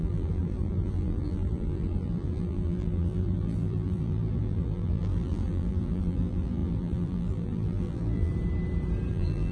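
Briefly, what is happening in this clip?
Inside the cabin of a Mercedes-Benz OC500LE single-deck bus under way: steady engine drone and road noise.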